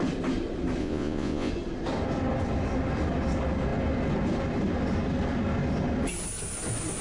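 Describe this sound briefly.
Soviet-era electric commuter train (elektrichka) running along the track, heard from inside the carriage: a steady rumble and hum.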